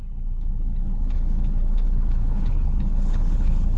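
Steady low hum of a stationary car's idling engine heard inside the cabin, with faint, even ticking of the hazard-light flasher relay about three times a second.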